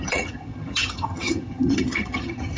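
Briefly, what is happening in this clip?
Panipuri being eaten close to the microphone: crisp puri shells crunching as they are cracked and bitten.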